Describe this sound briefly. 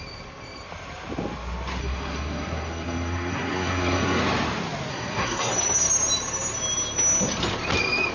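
Side-loader garbage truck with a diesel engine, approaching and stopping with several sharp air-brake hisses.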